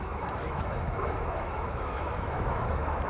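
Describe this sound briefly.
Jet noise of a Lockheed F-117 Nighthawk's two General Electric F404 turbofans as it makes a display pass: a steady, low rumble.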